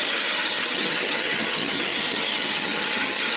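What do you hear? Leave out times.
US Coast Guard MH-65 Dolphin helicopter flying past.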